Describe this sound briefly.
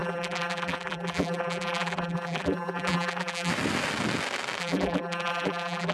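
OX503 multi-shot firework cake firing.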